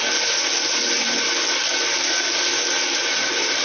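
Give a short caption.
Chopped onions sizzling steadily in hot oil in a kadhai as they are stirred with a spatula.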